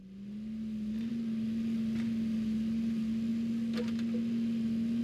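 Bobcat mini excavator's engine running at a steady pitch, fading in over the first second, with a few sharp metallic clinks.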